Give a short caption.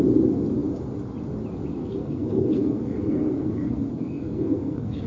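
Small songbirds chirping faintly in short scattered notes over a steady low rumble that swells and fades.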